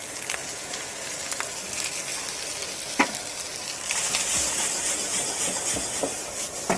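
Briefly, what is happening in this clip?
Steel ladle stir-frying cooked rice and vegetables in a sizzling wok: a steady frying hiss with several sharp clinks of the ladle against the pan.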